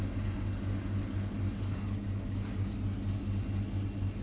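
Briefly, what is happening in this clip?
A machine running with a steady, loud low hum.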